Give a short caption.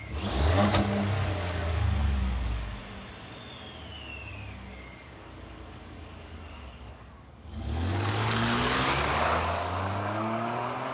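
Exhaust of a Ford F-150's 3.5-litre EcoBoost V6 fitted with new high-flow downpipes, revved at the tailpipe.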